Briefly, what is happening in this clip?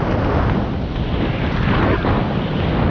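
Freefall airflow rushing over a skydiver's camera microphone: a loud, steady wind roar that swells and ebbs in gusts.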